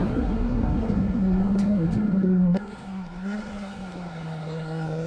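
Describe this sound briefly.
Turbocharged race car engine at full throttle heard from inside the cockpit, revs climbing and dropping sharply through gear changes and corners.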